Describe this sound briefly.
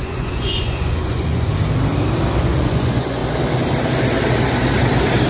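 Diesel engine of a heavily loaded Mitsubishi Fuso truck running at low speed on a hill, its rumble growing steadily louder as it comes closer.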